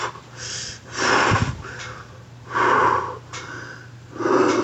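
A person breathing heavily, with loud breaths in and out coming in short bursts about every second or so.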